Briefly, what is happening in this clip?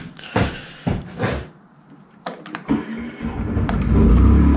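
A string of irregular knocks and clatter, like a door and things being handled.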